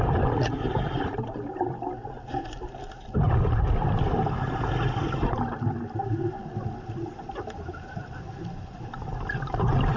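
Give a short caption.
A diver breathing underwater through a regulator, heard from close by.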